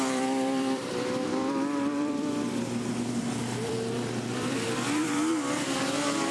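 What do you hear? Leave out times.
Several racing lawn mowers' small engines running hard around a dirt track, overlapping. Their pitches rise and fall as the riders accelerate and ease off through the corners.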